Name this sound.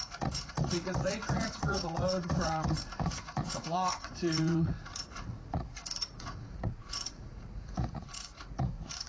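ratchet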